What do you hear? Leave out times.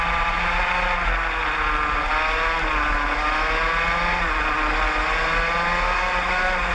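A 125cc two-stroke racing kart engine heard onboard at racing speed, its revs climbing and dropping again and again as it goes through the corners, with other karts running close by.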